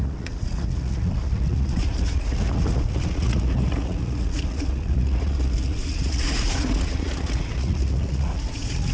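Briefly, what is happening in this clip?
Wind buffeting the microphone of a GoPro Hero 5 Session on a mountain bike riding down forest singletrack, a loud low rumble mixed with the rattle and knocks of the bike over the trail.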